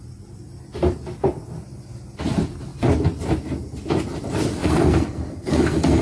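Bamboo poles clattering and knocking against one another and against a plastic drum as they are stood upright in it. Two single knocks about half a second in, then a busier run of knocks that is loudest about four and a half to five and a half seconds in.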